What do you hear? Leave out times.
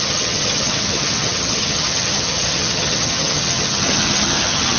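Steady rush of river water pouring over low stepped weirs.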